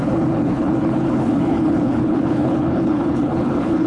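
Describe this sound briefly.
Steady cabin roar of a Boeing 737-700 in descent: airflow and CFM56-7B engine noise heard inside the cabin from a window seat, deep and unchanging.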